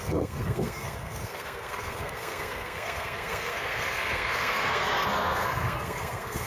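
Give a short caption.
Wind buffeting the microphone over steady street noise while the camera moves along the road.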